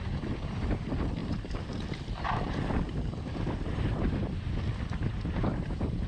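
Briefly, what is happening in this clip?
Downhill mountain bike ridden fast over rough trail: a steady rumble of wind buffeting the microphone and tyres on the ground, with frequent knocks and rattles from the bike.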